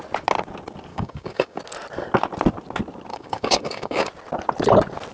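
Scattered light clicks, taps and knocks of bolts and washers being threaded by hand into a molded plastic dog kennel shell, along with hands handling the shell and a few footsteps. One louder knock comes about five seconds in.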